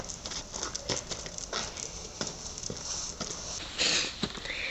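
Soft, irregular footsteps crunching in snow, several small steps a second, with a louder scuff about four seconds in.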